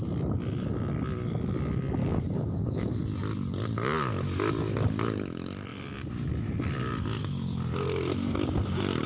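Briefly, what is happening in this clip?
Dirt bike engines revving and accelerating, rising and falling in pitch.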